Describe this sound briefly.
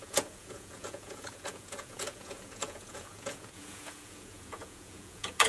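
Light clicks and taps of hard plastic car-interior trim parts and a screwdriver being handled.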